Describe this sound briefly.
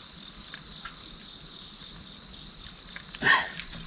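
Insects shrilling steadily in the waterside trees.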